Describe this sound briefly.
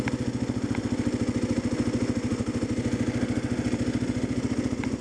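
Motorcycle engine running steadily as it is ridden.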